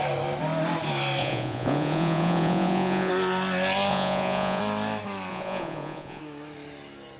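Rally car engine revving hard through a hillclimb bend. Its pitch climbs sharply about one and a half seconds in, holds high, then drops off near the end.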